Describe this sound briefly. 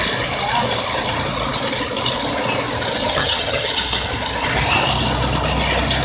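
Self-loading concrete mixer discharging: wet concrete rattles and pours out of the turning drum's chute as a steady rush, over the low hum of the machine's running engine.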